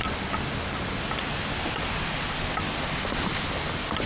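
A hiker's footsteps on a forest trail: sparse light ticks of boots on dirt and twigs, then a few louder knocks about four seconds in as the boots step onto wooden steps.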